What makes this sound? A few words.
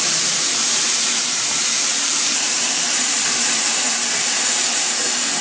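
faucet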